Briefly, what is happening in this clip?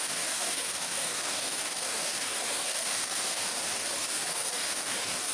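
Water pouring over small stone cascades into a rock pool, a steady, loud rush.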